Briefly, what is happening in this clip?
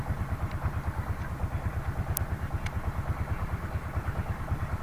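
Small boat engine running at low speed, with a fast, even low beat.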